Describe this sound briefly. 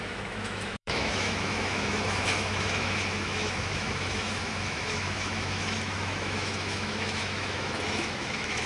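Steady electric motor hum with an even hiss, from a paint colorant tinting machine running.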